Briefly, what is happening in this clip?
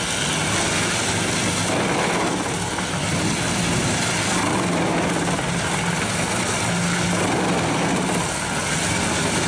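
Pezzolato PTH 1200/820 truck-mounted drum wood chipper, powered by its 480 hp MAN engine, running under load as it chips branches and logs.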